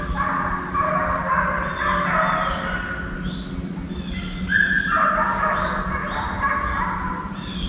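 A pack of deer hounds baying on a chase, many dogs' drawn-out bawls and yelps overlapping continuously.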